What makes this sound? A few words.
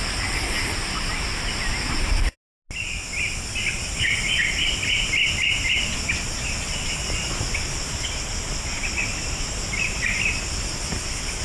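insects and birds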